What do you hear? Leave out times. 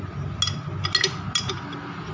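Metal clinks of a wrench on the crankshaft pulley bolt as the Mitsubishi 4D56 engine is turned over by hand for valve adjustment.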